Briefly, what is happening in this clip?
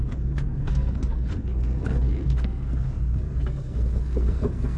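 Sportfishing boat's engine running with a steady low drone, with scattered sharp clicks and knocks over it.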